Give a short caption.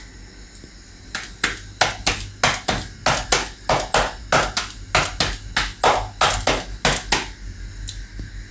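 Sorghum (jowar) flour dough slapped and patted between two palms to flatten it into a rotlo.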